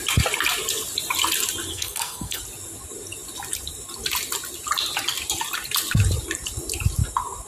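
A hand swishing raw chicken pieces in a steel bowl of water, with faint scattered splashes and drips, rinsing the blood off the meat.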